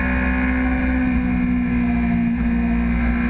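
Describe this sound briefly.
Honda CBR600RR's inline-four engine running at riding speed.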